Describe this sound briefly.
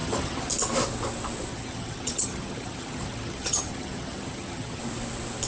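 Six or so short, sharp clicks at irregular intervals over a steady low electrical hum and a thin, high, steady whine.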